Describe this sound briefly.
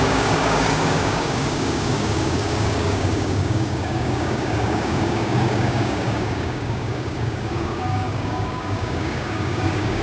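A field of IMCA Modified dirt-track race cars racing in a pack, their V8 engines running at speed in one dense, continuous noise.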